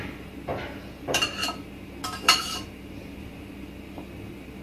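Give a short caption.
Metal spoon scraping and clinking against a stainless steel saucepan as the last of a thick topping is scooped out.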